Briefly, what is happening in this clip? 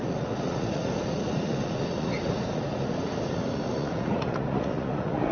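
Hanshin 1000 series electric train heard from inside the driver's cab as it pulls out of the station over junction points.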